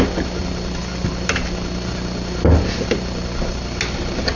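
Screwdriver clicking and knocking against an airsoft AK's receiver while the pistol-grip screw is driven in: a few scattered clicks, the loudest a dull knock about two and a half seconds in.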